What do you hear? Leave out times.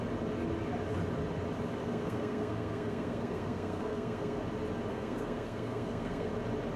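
Steady running noise inside the cab of a SMART diesel railcar moving along the track, with an engine hum under the rail noise, as the train slows under a full service brake application.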